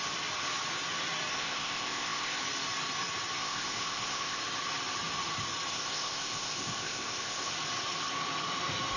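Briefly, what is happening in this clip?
Stationary band saw running and ripping coconut palm timber, a steady hissing saw noise over a constant whine.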